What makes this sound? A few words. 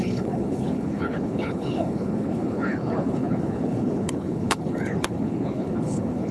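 voice and surf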